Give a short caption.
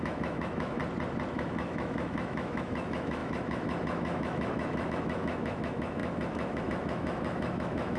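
Hydraulic breaker on a Cat 336F excavator hammering concrete in rapid, steady blows over the excavator's diesel engine running.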